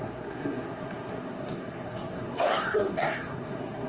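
A person coughing: three coughs in quick succession a little past halfway, the first the loudest.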